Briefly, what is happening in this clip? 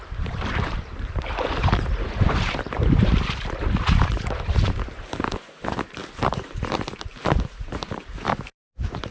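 Hiking boots splashing through a shallow river crossing over the sound of running water, the steps coming irregularly, and later footsteps on a dry dirt trail.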